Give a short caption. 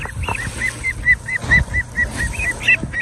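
Young ducks about four weeks old peeping.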